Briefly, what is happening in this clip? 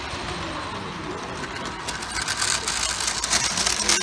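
Model trains running on track.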